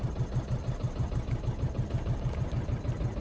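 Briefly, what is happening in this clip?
Outrigger fishing boat's engine running steadily under way, with an even pulsing beat.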